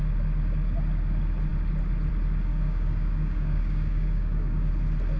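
A crane truck's engine running steadily at idle, a constant low rumble.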